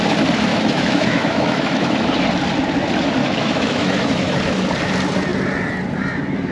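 Tube-well water gushing steadily out of the pipe, pumped by a tractor-driven borehole pump, with the engine's steady hum underneath.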